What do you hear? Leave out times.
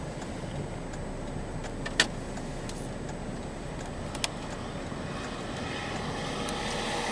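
Cars passing on a highway.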